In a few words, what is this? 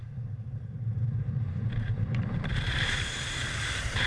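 wind noise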